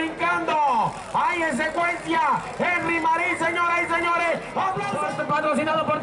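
Speech only: a man talking without a break, with no other sound standing out.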